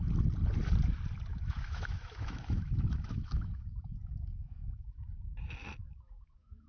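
Alaskan malamute puppy splashing as it wades through shallow pond water, with wind buffeting the microphone; the splashing stops about four seconds in as the dog stands still, and a brief noisy burst follows near the end.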